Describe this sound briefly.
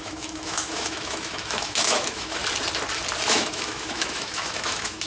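Packaging being unwrapped by hand: plastic and paper crinkling and rustling in scattered bursts, with a few louder sharp crackles.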